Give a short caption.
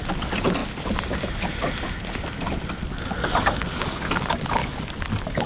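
Wind buffeting the microphone and choppy water lapping against a small boat's hull, with scattered small knocks and taps.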